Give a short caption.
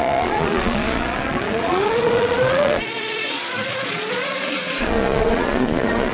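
Racing engines of a KTM RC16 MotoGP bike and several race cars, among them a Formula 1 car, revving at a drag-race start line, their pitch rising and falling in repeated blips.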